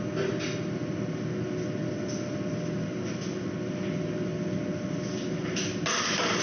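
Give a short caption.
Steady mechanical hum of room machinery with a few faint ticks.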